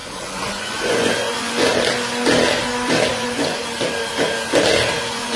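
Electric hand mixer switched on about a third of half a second in and running steadily, its beaters working a thick batter of egg yolks, honey, hazelnut flour and coconut flour. A regular swish comes and goes as the beaters sweep through the bowl.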